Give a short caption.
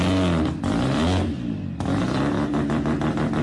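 Rotary engine of a Mazda RX-7 revving hard as the car drifts in circles, its pitch rising and falling over and over, with a rapid crackle from the exhaust.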